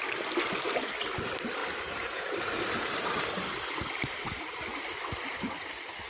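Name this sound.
river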